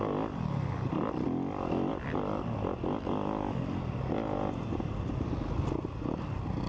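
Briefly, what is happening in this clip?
2019 Yamaha YZ250F's single-cylinder four-stroke engine being ridden hard, revving up and dropping back again and again through throttle and gear changes, heard close up from the rider's camera.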